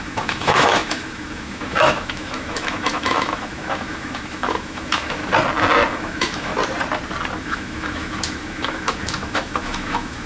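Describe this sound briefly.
Small handling sounds.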